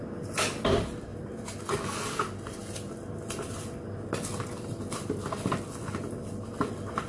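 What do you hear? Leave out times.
Hands crinkling and rustling a clear plastic bag around a bowl, with scattered clicks and several sharp knocks of the bowl on the countertop.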